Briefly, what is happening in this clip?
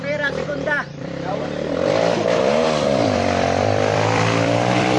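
Dirt bike engine revving hard as the rider climbs a steep dirt trail and comes close.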